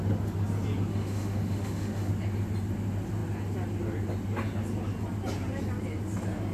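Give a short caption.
Busy café ambience: indistinct chatter of customers over a steady low hum, with a few light clicks and clinks.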